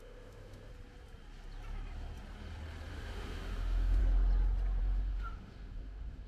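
A road vehicle passing close by: its noise builds over a few seconds, is loudest a little past the middle, then drops away.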